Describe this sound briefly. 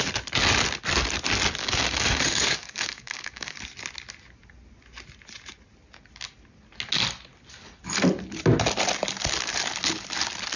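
Clear plastic packaging crinkling and tearing as it is unwrapped and peeled off small egg-cooker parts.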